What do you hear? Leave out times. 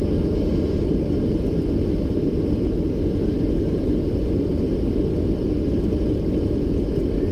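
Steady low rumble heard inside the cabin of a Boeing 737-800 as it rolls along the runway after landing, its CFM56 engines and wheels running.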